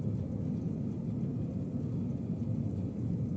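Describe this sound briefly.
Steady jet engine and airflow noise inside an Airbus A321's cabin during the climb after takeoff.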